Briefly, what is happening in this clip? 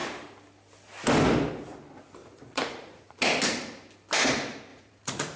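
Large hard-shell suitcase being shut and pushed down on.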